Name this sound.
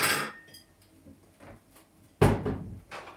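kitchen clatter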